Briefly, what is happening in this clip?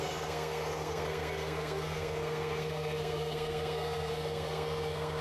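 Kubota BX23S compact tractor's three-cylinder diesel running steadily under load with its front-mounted snowblower engaged, clearing heavy wet snow: a constant engine drone with a steady higher whine above it.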